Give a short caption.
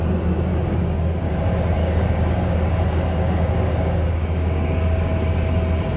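Single-engine floatplane's engine and propeller running steadily at low power while it taxis on the water, heard from inside the cabin: a steady deep drone with a faint high whine.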